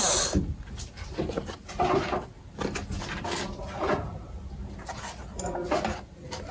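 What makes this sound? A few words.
electric screwdriver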